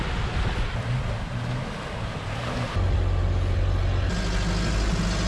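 4WD vehicle engine running with a steady low hum. The sound changes abruptly about halfway through and again near the end, louder in the later parts.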